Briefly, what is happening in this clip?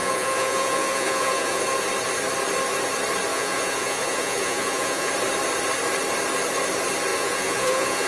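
Electric mixer grinder running at full speed with a steady motor whine, blending custard apple into juice.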